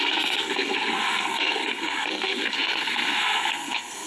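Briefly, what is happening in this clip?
Rapid gunfire from a war film's soundtrack, a dense stream of shots like machine-gun fire, thin and lacking low end as heard through a screen's speaker.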